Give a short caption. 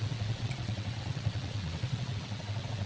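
Steady low rumble of an engine running at an even speed, with no change in pitch.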